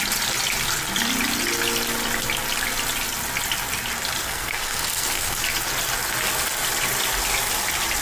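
Methi masala baatis deep-frying in hot ghee: a steady sizzle thick with fine crackling.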